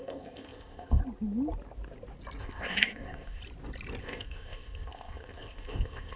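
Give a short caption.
Muffled sloshing, gurgling and splashing of water stirred by swimming strokes, heard from under the water, with irregular thumps.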